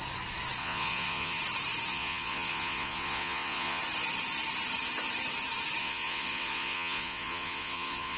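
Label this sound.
band sawmill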